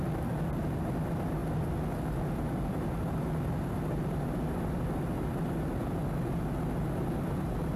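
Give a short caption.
Steady cabin noise inside a Boeing 717 in flight: the low, even drone of its rear-mounted Rolls-Royce BR715 turbofan engines mixed with the rush of air along the fuselage, heard from a seat near the back.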